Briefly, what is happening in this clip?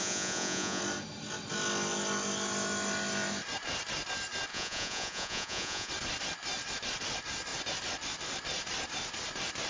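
Wood lathe running.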